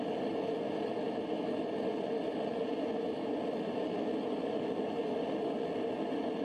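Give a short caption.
Mr. Volcano Hero propane forge burner running, a steady, unchanging rush of burning gas.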